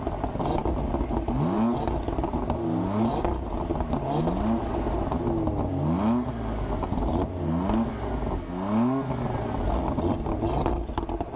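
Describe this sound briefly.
Sports car engine and exhaust revved repeatedly. A rev dies away.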